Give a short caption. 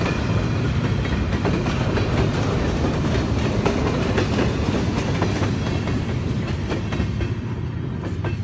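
Freight cars (tank cars and covered hoppers) rolling past, with a steady run of wheels clicking and clacking over the rail joints.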